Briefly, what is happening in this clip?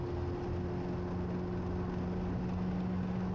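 Mazda RX-7's two-rotor rotary engine heard from inside the cabin, pulling through the gears.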